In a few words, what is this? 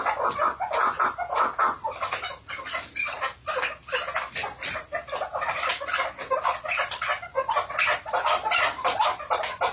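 partridge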